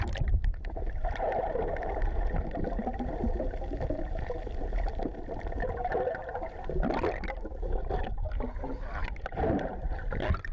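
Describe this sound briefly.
Sea water sloshing, gurgling and splashing against a waterproof camera as it moves through the surface and under water, with a muffled rumble while it is submerged.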